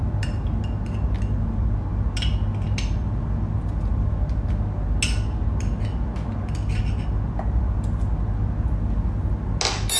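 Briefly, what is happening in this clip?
Lid being twisted off a jar of black olives.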